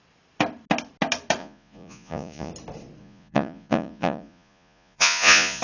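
A child hitting a toy drum kit: a quick run of five strikes about half a second in, then three more around three and a half seconds in, with a louder, longer crash near the end.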